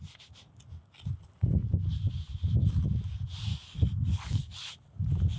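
Hands and a small knife working a pheasant carcass: a rubbing, rustling noise of skin, feathers and meat being cut and pulled from the breastbone, coming in uneven bursts from about one and a half seconds in.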